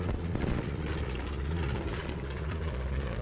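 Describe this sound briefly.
Propeller aircraft engines running, a loud steady drone with a crackle through it that starts abruptly.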